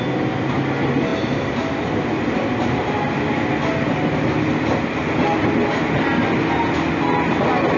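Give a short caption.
Running noise inside a JR 205 series motor car at speed: a steady rumble of wheels on rail with a faint whine from the traction motors and gearing.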